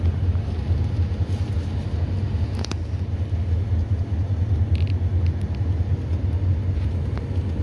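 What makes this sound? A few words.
car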